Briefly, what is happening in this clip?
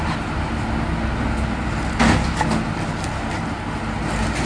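A kitchen knife slicing a cha-om omelette on a wooden cutting board.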